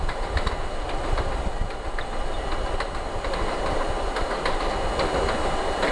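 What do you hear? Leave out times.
R32 subway car running on an elevated steel structure: a steady rumble of wheels on rail.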